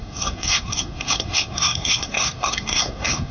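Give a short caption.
The tight metal threads of a Nikon Nikkor 35mm f/2 lens's front element being unscrewed by hand.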